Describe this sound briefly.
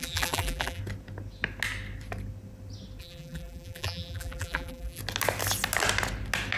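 Crinkly plastic snack packaging handled and opened by hand: a run of irregular crackles and sharp clicks with short quieter gaps.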